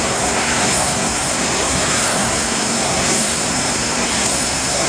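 Steady hissing background noise of an outdoor enclosure, with no distinct event standing out.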